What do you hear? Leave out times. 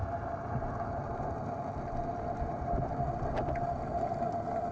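Underwater drone of a boat engine heard through the water: a steady hum over a low rumble, with a couple of faint sharp clicks.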